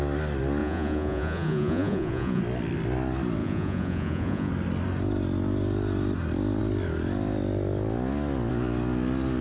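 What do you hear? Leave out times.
2006 Honda CRF250R's single-cylinder four-stroke engine heard up close from the rider's position, revving up and dropping back again and again as the throttle is worked through ruts and corners on a motocross track, over a steady rushing noise.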